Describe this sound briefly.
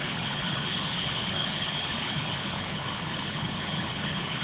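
Yellow EC135 trauma helicopter running: its steady low rotor drone as it flies overhead.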